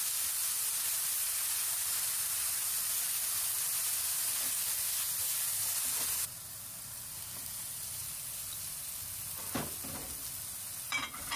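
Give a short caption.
Oil and garlic start to sizzle softly in a nonstick frying pan.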